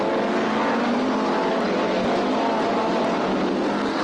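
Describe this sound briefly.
A pack of DTM touring cars racing through a corner, several engines revving up and down at once with their pitches overlapping.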